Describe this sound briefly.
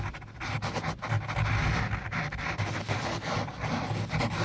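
Pencil scratching on paper in quick, irregular shading strokes; faint.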